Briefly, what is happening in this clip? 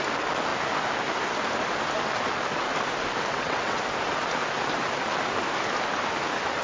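A steady, even hiss of noise, like rain falling, that never pauses or changes.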